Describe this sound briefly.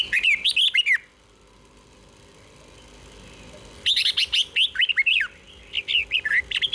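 Red-whiskered bulbul singing.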